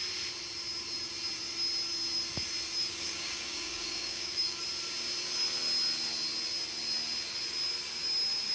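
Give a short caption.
JR Forza 450 electric RC helicopter hovering: a steady high-pitched whine from its brushless motor over the hum of the spinning rotor, run at a low head speed.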